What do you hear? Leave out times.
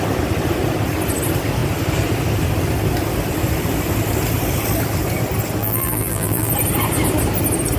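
Steady low rumble of distant engines.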